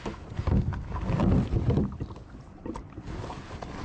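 A bag being fetched and handled in a kayak: a few dull thumps with rustling in the first two seconds, then quieter handling.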